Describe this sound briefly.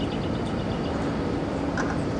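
Steady outdoor background noise.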